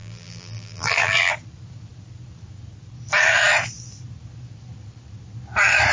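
Domestic cat meowing three times, about two seconds apart; the last call is the longest.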